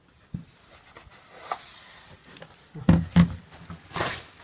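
Paper-mounting handling noises: two soft thumps about three seconds in, then a brief rustle of paper.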